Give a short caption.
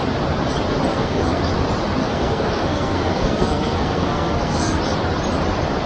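Steady outdoor rushing background.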